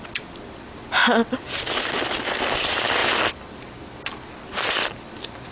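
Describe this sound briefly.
Slurping makguksu buckwheat noodles and broth from a small bowl, close to the microphone.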